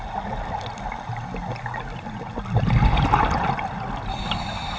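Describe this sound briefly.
Scuba diver breathing through a regulator underwater.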